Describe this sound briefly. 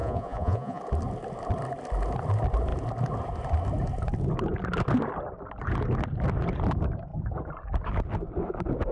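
Water heard through an action camera held under water while snorkeling: a muffled rumble with irregular low thumps from movement.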